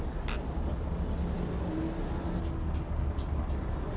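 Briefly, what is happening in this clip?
Diesel engine of a heavy rotator tow truck running steadily, a continuous low drone, with a few light clicks.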